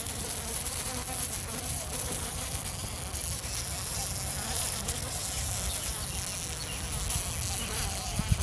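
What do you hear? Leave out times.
Flies buzzing in a steady, faint drone over a low rumble.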